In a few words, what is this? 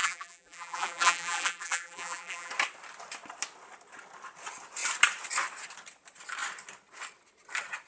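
dried plants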